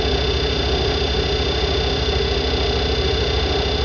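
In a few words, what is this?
lathe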